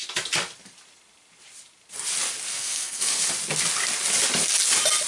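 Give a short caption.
Hands rummaging through crumpled packing material in a cardboard box.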